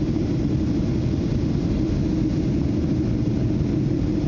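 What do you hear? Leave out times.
Steady low drone inside the cabin of a Boeing 737-800 on approach: its CFM56-7B turbofan engines and the airflow over the fuselage, unchanging throughout.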